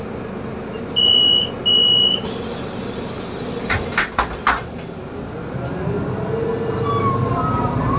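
Solaris Urbino 18 articulated city bus at a stop: two short high beeps, a hiss of air and several sharp clacks, typical of the doors closing. Then the diesel engine's note rises as the bus pulls away.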